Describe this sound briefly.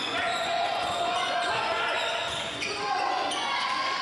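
Live basketball play in a gym: the ball bouncing on the hardwood court, under a steady mix of indistinct voices from players and sideline, echoing in the large hall.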